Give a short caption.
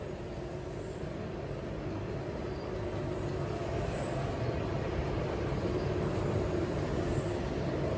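Rotary drum carbonization furnace and its drive running: a steady mechanical rumble and hum that grows slightly louder.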